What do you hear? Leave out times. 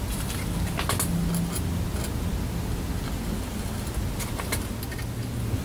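Small hardware parts and plastic bags being handled during bench assembly: scattered light clicks and rattles of small metal pieces, like loose screws in a bag.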